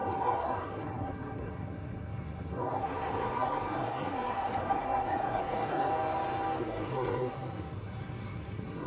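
Air horn of CSX GE ES40DC locomotive 5201 sounding in blasts: one of about two seconds, a long one of about four and a half seconds, and a third starting near the end. Under the horn runs the steady low rumble of the lead diesel locomotives on the approaching freight.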